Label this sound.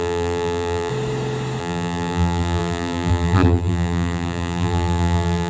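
car crusher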